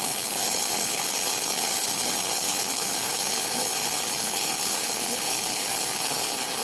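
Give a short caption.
MIG (gas metal arc) welding arc, solid wire under a 75% argon / 25% CO2 shielding gas, laying a bead across a plate.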